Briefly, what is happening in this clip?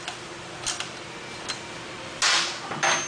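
A wrench working the footrest hanger bolts on a motorcycle frame: irregular sharp metal clicks and clinks.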